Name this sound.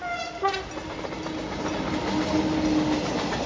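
freight train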